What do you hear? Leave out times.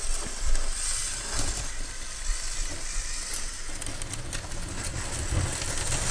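Micro RC rock crawler with a brushed motor driving slowly up rough rock steps: the drivetrain whirring under load, with the tyres scraping and clicking over the textured surface.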